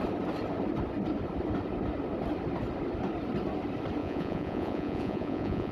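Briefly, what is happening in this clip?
Class 25 diesel locomotive D7612, a Sulzer six-cylinder diesel, running hard with its train.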